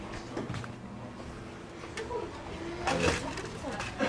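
Background voices murmuring in an indoor shop, with a couple of light clicks about a second in and again about three seconds in.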